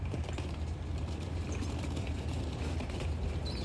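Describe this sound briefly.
Steady low hum of city background noise.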